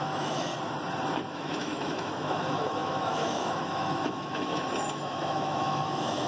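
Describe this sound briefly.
Twin-head auger powder filling machine and pocket conveyor running: a steady mechanical hum with faint tones that come and go and light intermittent ticks.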